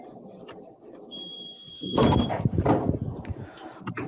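Hotronix heat press giving a short beep, then being opened and its lower platen slid out on its drawer: a cluster of clunks and a sliding rattle about two seconds in.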